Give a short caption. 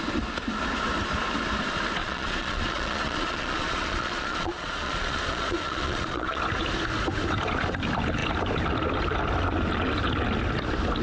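Small waterfall pouring over rock into a pool, heard close at the water's surface.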